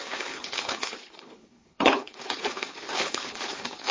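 Crinkling and rustling of a plastic parts bag being handled close to the microphone, dipping briefly and then coming back suddenly louder about two seconds in.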